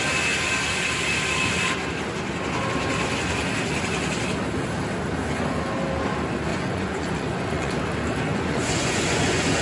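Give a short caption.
Circular sawmill running: large circular headsaw and log carriage working along the track, a steady loud mechanical noise.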